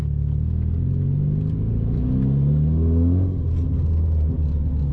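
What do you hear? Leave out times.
Mitsubishi Lancer Evolution VIII's turbocharged four-cylinder engine pulling as the car accelerates.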